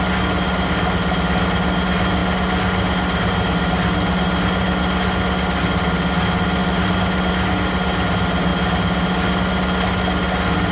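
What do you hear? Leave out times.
Vestel CMI 9710 front-loading washing machine on its 800 rpm full spin: a steady motor hum over a fast, regular low throb from the spinning drum.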